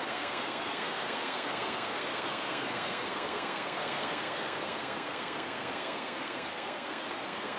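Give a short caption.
Ocean surf breaking and washing over a rocky shore: a continuous rush of churning water that slowly swells and eases, with no single sharp crash standing out.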